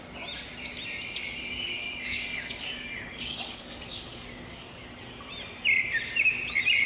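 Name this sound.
birds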